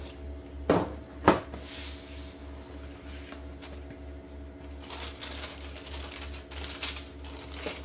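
Cardboard sneaker box handled and opened: a few sharp knocks, the loudest about a half and one seconds in, then soft rustling of cardboard and tissue paper.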